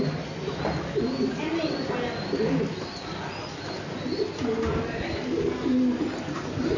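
Domestic pigeons cooing again and again, low warbling calls that overlap one another.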